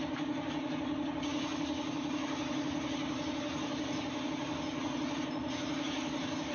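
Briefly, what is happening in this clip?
Compressed-air paint spray gun hissing in several bursts as clear coat is sprayed onto a car's body panels, over a steady machine hum.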